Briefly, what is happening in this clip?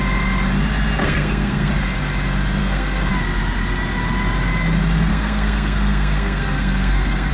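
Side-loading garbage truck's diesel engine running steadily.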